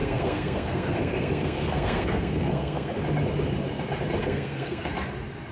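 Coal hopper wagons of a long freight train rolling past close by: a steady rumble with wheels clicking over rail joints. The sound eases off over the last second or two as the end of the train goes by.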